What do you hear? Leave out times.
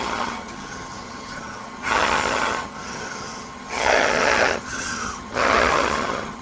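A man breathing heavily close to the microphone.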